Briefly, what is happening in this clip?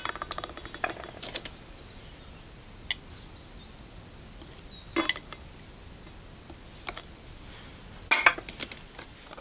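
Wire whisk beating a milky batter in a bowl.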